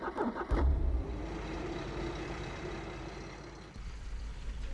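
Van engine cranking on the starter in quick repeated pulses, then catching under a second in and running with a steady low rumble.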